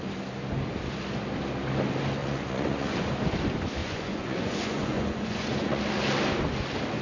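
Wind rushing over the microphone and choppy water splashing around a boat underway, with a steady low engine hum underneath. The splashes swell about once a second in the second half.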